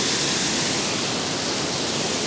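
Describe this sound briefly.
Steady rush of a small waterfall pouring down a rock chute into a pool: an even, unbroken water noise.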